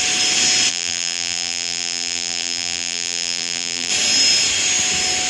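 Steady hiss of background noise with faint constant high tones, unchanging throughout and with no distinct sound events.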